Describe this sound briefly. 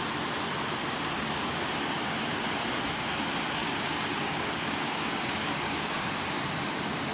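Water pouring over a low concrete dam spillway.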